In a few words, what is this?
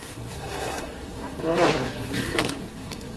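car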